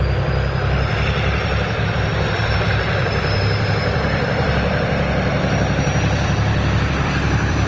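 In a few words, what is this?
diesel locomotive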